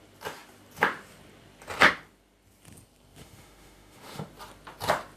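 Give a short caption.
Chef's knife chopping sauerkraut leaves on a wooden cutting board.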